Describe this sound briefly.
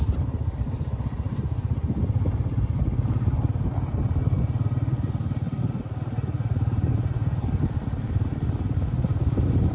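Motorcycle engine running steadily while riding, with wind rushing over the microphone.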